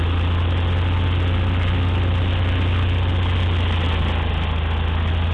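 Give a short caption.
Cessna 182's six-cylinder piston engine and propeller running at low power, heard from inside the cabin.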